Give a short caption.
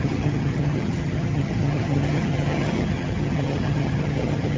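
Light propeller aircraft's engine and propeller droning steadily in level flight, heard from inside the cabin, with a strong low hum.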